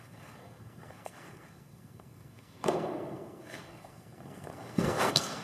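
Two thuds from a pitcher's throwing motion on a portable pitching mound, about two seconds apart: feet landing and the thrown baseball. Each one echoes through a large gym hall.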